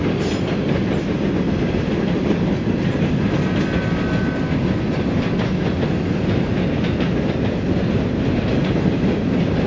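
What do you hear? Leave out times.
Freight train rolling past, a steady rumble of steel wheels on rail with clickety-clack from the cars.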